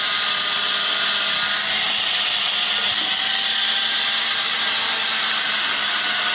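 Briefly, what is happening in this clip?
Angle grinder with a sanding disc grinding into a wooden block, its motor whine wandering in pitch as it is pressed into the wood, over a steady abrasive hiss.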